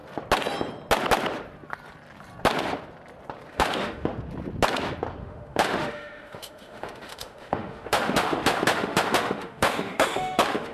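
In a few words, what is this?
pistol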